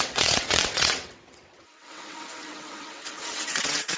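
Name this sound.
log and drill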